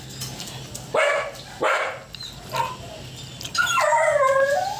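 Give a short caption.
A dog whining and yipping.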